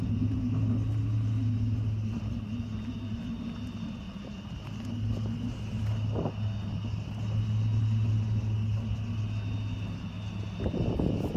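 Oil well pumpjack running: a steady low electric hum from its drive motor, swelling and easing as the beam goes through its stroke. A rough rustling noise comes in near the end.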